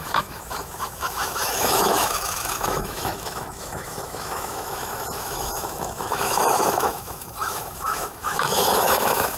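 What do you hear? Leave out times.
Brushless RC monster truck on a 3S battery, driven in repeated short bursts of throttle. Its motor and drivetrain whine in uneven surges, with the tyres scrabbling over dirt and straw.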